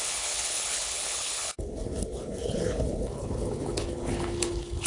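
Food frying in pans: a steady, bright sizzling hiss, then, after an abrupt cut, a quieter sizzle with scattered light clicks as black-eyed peas are tipped onto pieces of chicken frying in the pan.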